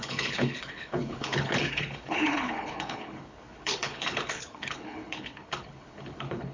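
Hex (Allen) key working bolts on a Creality CR-10S 3D printer's heated-bed carriage: irregular small metallic clicks and scrapes as the key is seated and turned.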